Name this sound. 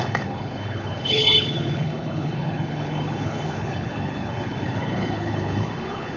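car horn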